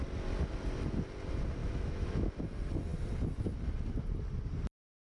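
Wind buffeting the onboard camera's microphone on a sport motorcycle at speed, with the engine running steadily underneath. It cuts off suddenly near the end.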